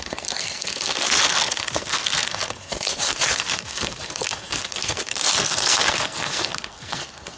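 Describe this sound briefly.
Gift wrapping paper and tissue paper being torn and crumpled by hand as a box is unwrapped.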